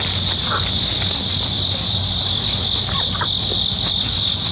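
Insects chirring steadily at one high pitch, with a few faint, short chicken clucks.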